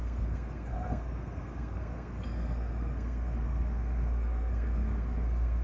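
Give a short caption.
Electric commuter train running between stations: a steady, heavy low rumble of wheels and running gear on the rails, heard from inside the driver's cab.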